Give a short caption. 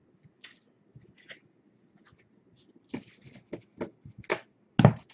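Hands handling cards and packs on a table.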